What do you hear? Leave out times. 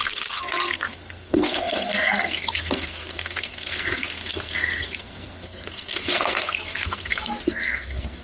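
Hands crumbling chunks of dry sand-cement over a basin of water: gritty crunching as the chunks break, with sand and bits splashing and trickling into the water in irregular bursts.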